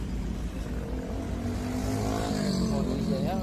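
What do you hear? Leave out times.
Busy road traffic at close range: motorcycles, cars and buses passing with a steady engine rumble.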